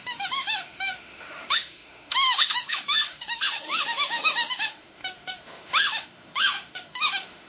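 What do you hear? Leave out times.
Rapid high-pitched squeaking.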